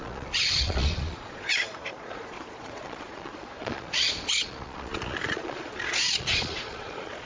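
Parakeets squawking: about half a dozen short, harsh calls, some in quick pairs, over the steady rustle and wing flapping of a dense flock of feral pigeons feeding.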